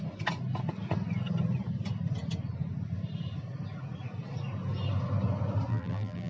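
A steady low mechanical hum underneath, with a few light clicks and taps from the LED emergency light's housing and wires being handled, the sharpest about half a second in.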